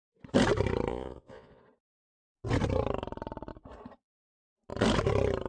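Lion roaring: three deep calls about two seconds apart, each starting loud and fading over about a second and a half.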